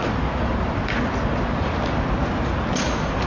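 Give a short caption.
Sharp clicks and slaps of an honour guard's rifle drill and boot heels striking stone paving, coming in several short clusters of quick strokes. They sound over a steady low rumble of city traffic.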